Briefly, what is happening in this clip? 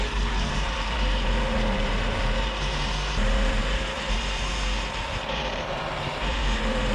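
Cordless drill boring into the steel door of a gun safe: a steady, continuous grinding of the bit cutting metal as the safe is drilled open.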